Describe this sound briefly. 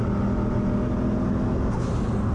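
Koenig C62 Porsche 962 race car's twin-turbocharged flat-six heard from inside the cockpit at racing speed, its engine note climbing as it accelerates and dropping on upshifts and braking, again and again. A few brief sharp cracks stand out over the engine.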